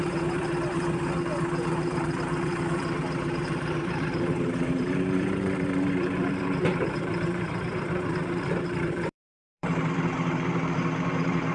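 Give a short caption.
JCB backhoe loader's diesel engine running steadily.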